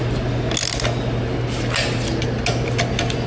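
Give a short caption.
Socket wrench working the nuts on a cast-iron pump volute's flange bolts.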